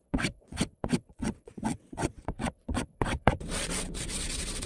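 Short scraping strokes of a small hand tool along the chamfered hardwood edge of an end-grain cutting board, about four a second, rounding the edge over. About three and a half seconds in, this gives way to steady back-and-forth hand sanding, with a strip of abrasive paper pulled over the edge.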